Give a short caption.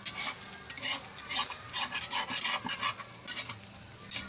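Eggs with moringa leaves frying in hot oil in a pan, sizzling steadily with sharp crackles and pops.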